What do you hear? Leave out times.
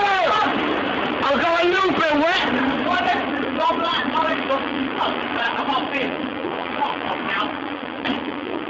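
Log flume boat running through water, a loud, steady rush of noise throughout.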